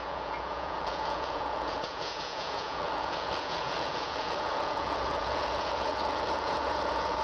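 Canadian Pacific GE AC4400CW diesel-electric locomotive approaching and passing close by, its 16-cylinder diesel running under power, with a steady whine over the engine noise. It grows louder as the locomotive draws alongside.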